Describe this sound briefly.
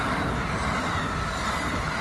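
Electric passenger train sounding its multi-tone horn in three blasts.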